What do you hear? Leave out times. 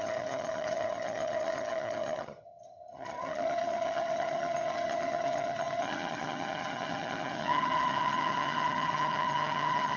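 Electric home sewing machine stitching through layers of felt.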